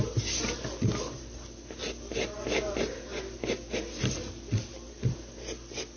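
Pencil lead scratching across paper in short, repeated strokes while sketching, faint, with a few soft low knocks in between.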